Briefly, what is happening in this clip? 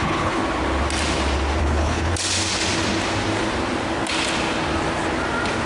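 Bamboo kendo shinai clacking against each other and against armour.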